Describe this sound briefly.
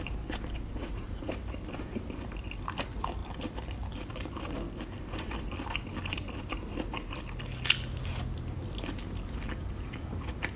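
Close-miked biting and chewing of luk chup, Thai mung bean sweets in a gelatin coating: sharp wet clicks and smacks come in clusters.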